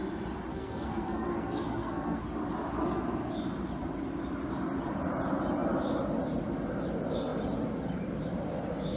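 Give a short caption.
Outdoor ambience.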